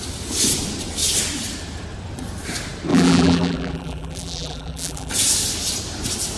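A body landing on a padded mat in a breakfall after an aikido throw: one loud thud about three seconds in. Around it comes the brushing rustle of cotton uniforms and hakama and bare feet moving on the mat.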